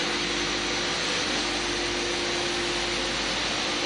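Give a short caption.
Siapro HSC 500x1600 hanger-type through-feed shot blasting machine running: a loud, steady noise of its blast turbines throwing abrasive at the hung parts, with a steady hum under it.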